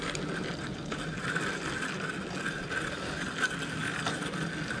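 Bicycle riding along a road: steady rolling and wind noise with a few faint clicks.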